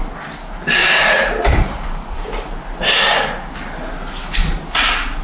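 A rock climber's hard, forceful exhalations, three strong breaths roughly every two seconds, the sound of hard effort on a difficult route. A short knock comes about one and a half seconds in.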